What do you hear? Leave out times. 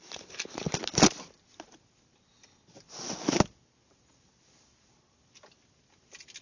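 Handling noise from a phone rubbing and knocking against clothing as it is moved and laid on a leather car seat.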